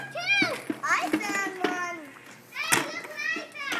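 Young children's high, excited voices calling out in play, in two stretches with a short pause between them. A sharp click comes about three seconds in.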